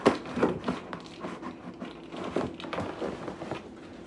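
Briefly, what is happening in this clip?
Scissors cutting and sawing through packing tape on a cardboard box, with the tape crackling and the cardboard rustling in a busy run of irregular clicks. A few sharper snaps stand out.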